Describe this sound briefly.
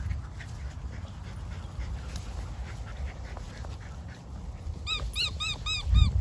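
Low rumble of wind on the microphone over small dogs running through grass.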